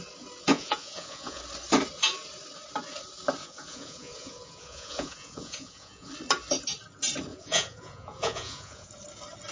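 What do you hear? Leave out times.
Spoons and a wooden spatula tapping and scraping against a stainless steel pressure-cooker pot as spices are added and the mixture is stirred.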